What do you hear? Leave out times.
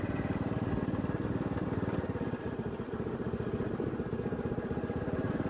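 Motorcycle engine running steadily along a road.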